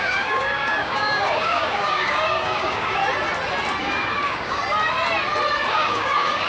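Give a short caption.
A crowd of children's voices shouting and chattering over one another, steady throughout.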